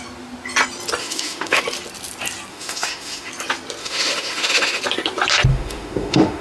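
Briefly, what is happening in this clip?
Hands unpacking a model engine kit.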